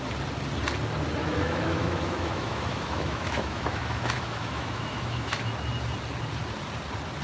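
Steady low rumble of city street traffic, with a few sharp clicks scattered through it.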